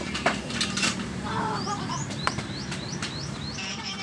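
Scattered metal clicks and knocks as a pointed tool pries the oil filter element out of a Suzuki Smash 115's filter housing. A bird chirps a quick run of short rising notes in the background a little past the middle.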